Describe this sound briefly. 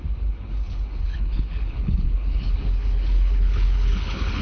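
Irish Rail 22000 Class diesel multiple unit pulling away.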